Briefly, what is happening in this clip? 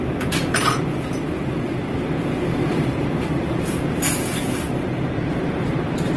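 Steady cabin noise of an Airbus A380 in flight, the engines and airflow heard from a window seat.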